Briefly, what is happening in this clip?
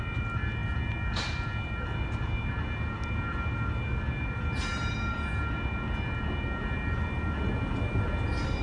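Coaster bi-level commuter train rolling out of the station with a low rumble of the cars on the rails.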